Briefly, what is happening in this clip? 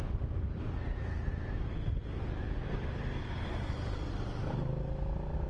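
Motorcycle V-twin engine, the Aprilia Caponord 1200 Rally's, pulling away and accelerating through the gears.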